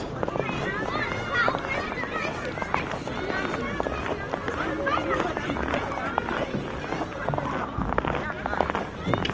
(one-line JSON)
{"title": "Görlitzer Park, Berlin, Deutschland - snow walking, playground, sledge riders", "date": "2021-02-07 13:45:00", "description": "Berlin, Görlitzer Park, cold Winter Sunday afternoon, heavy snowing, walking into the park, a playground /w a small hill, many kids and parents riding sledges, Corona/Covid rules are paused...\n(SD702, Audio Technica BP4025)", "latitude": "52.49", "longitude": "13.44", "altitude": "36", "timezone": "Europe/Berlin"}